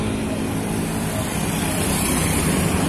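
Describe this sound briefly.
A coach bus idling with a steady low engine hum while road traffic passes.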